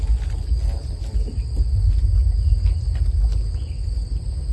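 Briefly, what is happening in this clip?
Steady high-pitched insect chorus from the surrounding vegetation, over a louder low rumble and a few faint clicks.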